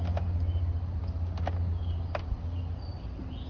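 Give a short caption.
A steady low hum or rumble with faint pitched tones above it, with scattered short clicks and taps from handling a multimeter and its test leads at the engine bay.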